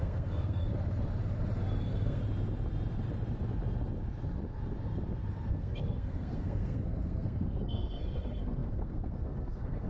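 Steady engine hum and road rumble from inside a moving vehicle in town traffic. A horn sounds briefly about seven and a half seconds in.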